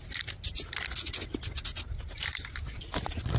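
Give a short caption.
Aerosol spray-paint can hissing in short bursts, among irregular sharp clicks and scratchy rustling.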